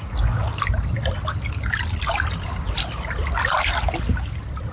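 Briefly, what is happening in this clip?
Water trickling and dripping, with many small scattered splashes and clicks over a low steady rumble.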